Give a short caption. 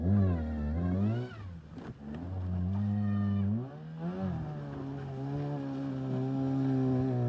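Peugeot 106 car engine revved hard in repeated surges as the car strains up a muddy slope.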